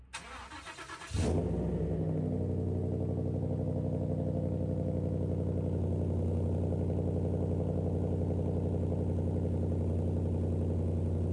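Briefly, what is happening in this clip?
Ford F-150 pickup's engine cranking briefly.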